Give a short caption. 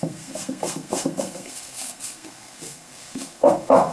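A cloth rag rubbing finish into a wooden saw handle on a wooden bench.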